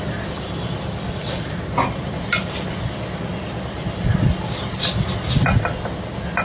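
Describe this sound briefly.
Kitchen knife scoring a raw leg of mutton in a stainless steel bowl, the blade clinking against the steel now and then: a handful of scattered sharp clinks.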